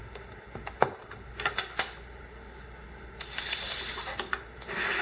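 A few light clicks and taps of small items being handled on a tabletop. Then, twice, the crinkling rustle of a jig's plastic blister package being picked up and moved.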